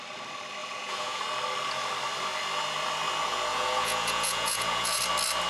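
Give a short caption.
Small Forte BGM 0725 bench grinder motor coming up to speed and running with a steady whine.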